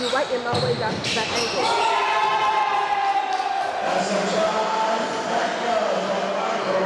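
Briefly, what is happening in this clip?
A basketball being dribbled on a hardwood gym floor during live play. Voices of players and onlookers echo throughout the large gym.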